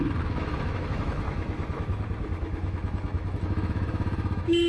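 Royal Enfield Classic 350's single-cylinder engine running under way with an even pulsing beat, and a short horn honk about half a second long near the end.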